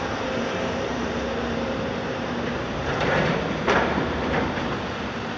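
Tracked demolition excavators running with a steady diesel hum, the Volvo's hydraulics working as it slews and lifts its boom. A little over two and a half seconds in comes a rising scraping crunch of concrete rubble, then a sharp clank about three and a half seconds in and a lighter knock just after.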